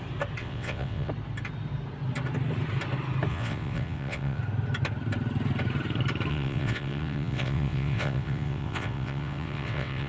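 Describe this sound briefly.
A steady engine drone from a nearby running vehicle, not the Innova, which is switched off. Over it come many short metallic clicks and taps from bolts and hand tools on the fuel filter bracket.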